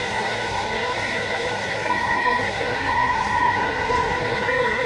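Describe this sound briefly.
Class 319 electric multiple unit's DC traction motors whining as the train accelerates, several tones climbing slowly and evenly in pitch together, heard from inside the carriage.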